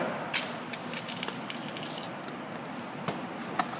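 Scattered light knocks and clicks from someone moving in and around a pickup truck's cab, over a steady background hiss. The loudest knock is right at the start, with a few smaller ones spread through the rest.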